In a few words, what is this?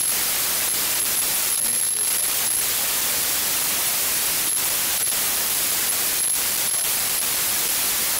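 static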